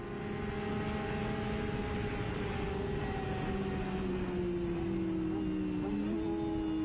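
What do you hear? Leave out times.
Sport motorcycle engines running hard at highway speed, heard from on board over wind and tyre noise.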